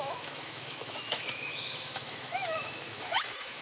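Infant macaque giving a few short, arched cries over a steady high insect drone. Near the end comes a louder, fast-rising squeal.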